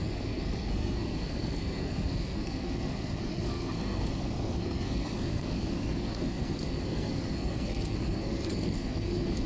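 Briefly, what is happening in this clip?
Steady cabin noise of an Airbus A320neo on final approach, heard from a window seat over the wing: a continuous roar of engines and airflow with a thin, high, steady whine on top.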